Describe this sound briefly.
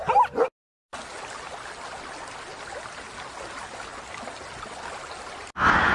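A run of animal sounds cut one after another. First, dolphin whistles rising and falling over a fast click train.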